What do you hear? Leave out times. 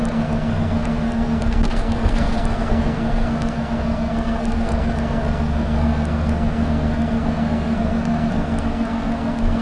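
Long Island Rail Road passenger car heard from inside while moving: a steady hum over a low rumble, with scattered faint clicks.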